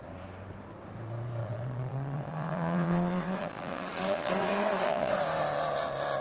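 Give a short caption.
Subaru Impreza 2.5RS's flat-four engine under hard acceleration through an autocross cone course.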